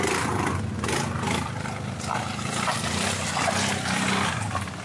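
Quad bike (ATV) engines running, louder in the first half and dropping away near the end.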